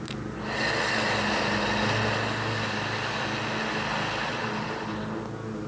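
A woman's long, soft exhale through the mouth that begins about half a second in and fades away over some four seconds, after a small click. A low steady hum runs underneath.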